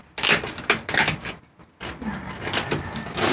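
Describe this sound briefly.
Crinkling of a plastic-wrapped bundle being shifted.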